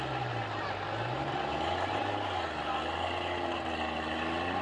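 Super stock pulling tractor's engine running loud and steady while hooked to the sled, its pitch dropping about one and a half seconds in and holding lower.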